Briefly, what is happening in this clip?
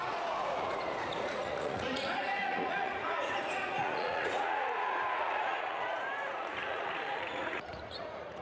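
Live gym sound from basketball games: a ball dribbling on a hardwood court among the voices of players and spectators in a large hall.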